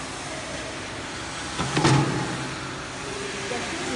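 Hydraulic punching press striking once about two seconds in, a sharp thud with a short low rumble as the punch head comes down through the stack of plastic bags, over the steady hum of the running machine.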